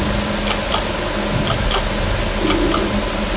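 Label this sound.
clock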